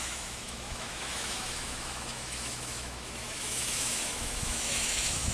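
Skis scraping and hissing across packed snow through carved turns, swelling and fading every couple of seconds. Wind rumbles on the microphone near the end.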